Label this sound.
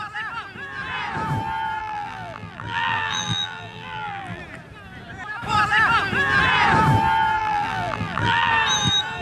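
shouting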